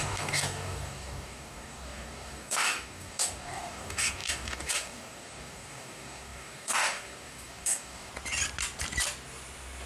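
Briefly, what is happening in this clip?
Toy Beretta pellet pistol being fired at disposable plastic cups: a series of sharp cracks.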